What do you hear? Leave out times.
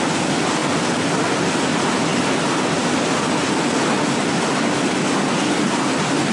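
German-made printing press running: a steady, even rush of machine noise with no clear beat.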